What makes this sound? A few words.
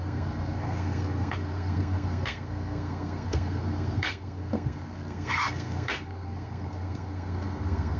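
toy knife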